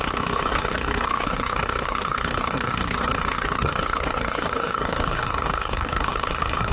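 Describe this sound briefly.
Racing kart engine running hard at speed, heard onboard the kart, with a heavy low rumble underneath.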